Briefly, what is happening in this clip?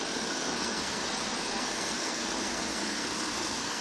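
Komatsu mini excavator's diesel engine and hydraulics running steadily, close up, while the machine is worked off the back of a dump truck.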